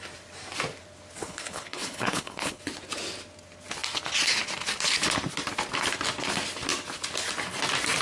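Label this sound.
paper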